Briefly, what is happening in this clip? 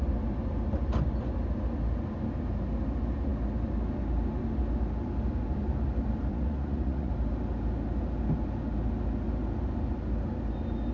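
Mahindra Scorpio's engine idling, heard inside the cabin as a steady low hum.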